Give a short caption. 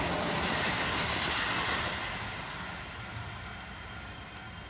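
Keio 7000-series electric commuter train approaching and passing close by.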